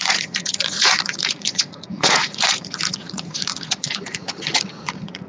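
Trading card packaging crinkling and clicking irregularly as it is handled, with one sharper click about two and a half seconds in.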